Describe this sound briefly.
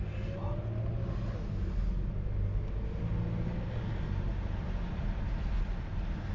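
A car driving on wet streets, heard from inside the cabin: a steady low rumble of engine and road noise under the hiss of tyres on wet pavement.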